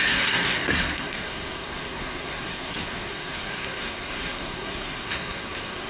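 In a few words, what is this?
garage door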